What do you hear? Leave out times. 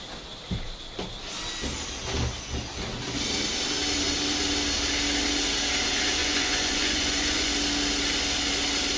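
A handheld power tool running with a steady whine in two long runs.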